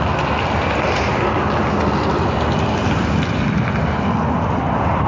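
Steady rushing background noise, with a few faint clicks.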